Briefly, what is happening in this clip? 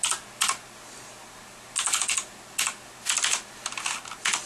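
Typing on a computer keyboard: single keystrokes and short quick runs of clicks, spaced irregularly with pauses between them.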